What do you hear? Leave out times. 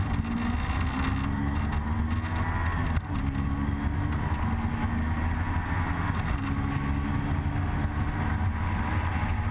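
Motorcycle engine running at road speed, heard from a camera mounted on the bike, with steady wind rush.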